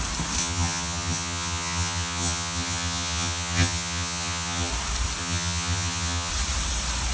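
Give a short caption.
Garden sprinklers spraying with a steady hiss. Scattered light clicks run over it.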